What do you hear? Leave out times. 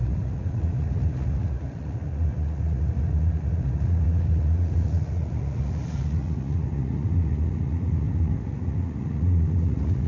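Steady low rumble of a moving car heard from inside the cabin.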